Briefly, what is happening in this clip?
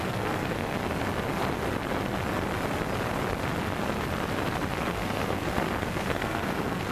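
DJI Phantom 2 quadcopter's motors and propellers running, heard from the GoPro carried beneath it: a steady low hum over a rushing noise, with wind on the microphone.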